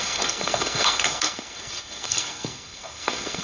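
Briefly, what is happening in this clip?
A cat rolling and scrabbling on carpet: scattered light scratching and rustling.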